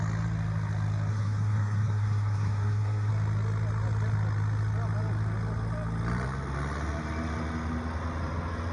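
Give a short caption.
Off-road trial vehicle's engine running under load at steady, held revs as it pulls through deep mud.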